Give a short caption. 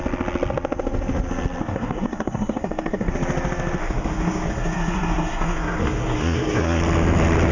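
Low-flying light helicopter, the rapid beat of its rotor blades and engine passing close overhead.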